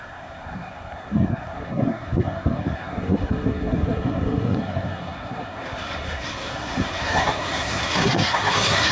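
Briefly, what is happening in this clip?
JR Kyushu 305 series electric multiple unit passing.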